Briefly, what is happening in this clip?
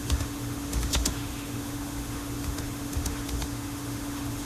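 Typing on a computer keyboard: irregular key clicks over a steady low hum.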